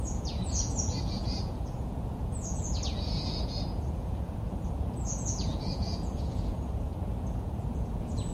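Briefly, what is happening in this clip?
Wild birds calling.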